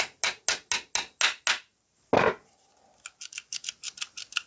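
Small hammer tapping a pin into a pistol frame during reassembly: a steady run of light metal taps, about four a second, then one heavier knock about two and a half seconds in. After that comes a run of faint, quicker small clicks.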